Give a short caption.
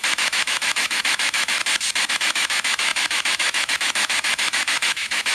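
Spirit box sweeping through radio stations.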